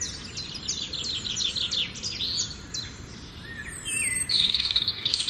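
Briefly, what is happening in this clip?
Small songbirds singing.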